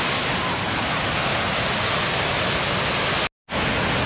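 Cold Brook Falls waterfall rushing, a steady loud roar of falling water that drops out for a moment about three and a half seconds in, then carries on.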